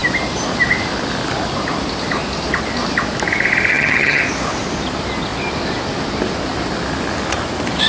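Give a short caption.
Small birds chirping and twittering.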